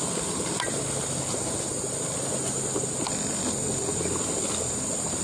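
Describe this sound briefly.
Forest insects keep up a steady, high-pitched drone.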